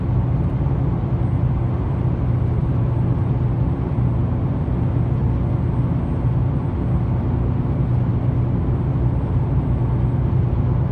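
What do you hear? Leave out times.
Scania L94 bus's engine and road noise droning steadily, heard from inside the Wright Solar single-deck saloon as the bus cruises along.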